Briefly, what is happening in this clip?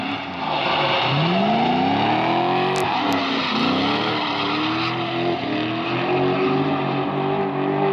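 Two drift cars in a tandem battle, engines revving up and down over and over as they slide, with tyres screeching on the asphalt.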